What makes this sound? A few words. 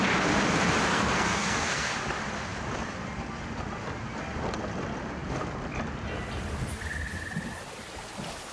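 log flume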